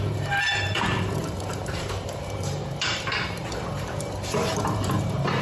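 Stainless steel spit rods of a charcoal souvla rotisserie clanking against the metal rack as a loaded spit is lifted and set down a level. A handful of separate clanks, the first ringing briefly under a second in, others near one, three, four and a half and five and a half seconds.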